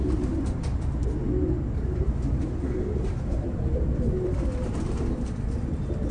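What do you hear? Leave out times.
A flock of domestic pigeons cooing without a break, a low, wavering warble of many overlapping birds, with a few sharp clicks.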